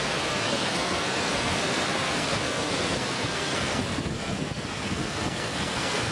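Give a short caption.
Waterfall pouring over rock ledges: a steady rush of falling water.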